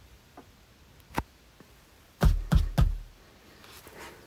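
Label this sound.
broom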